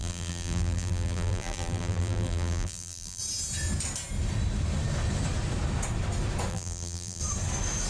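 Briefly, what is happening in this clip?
Covered hopper cars of a freight train rolling past on jointed track: a steady low rumble of steel wheels on the rails with a hiss above it, dipping briefly a few times.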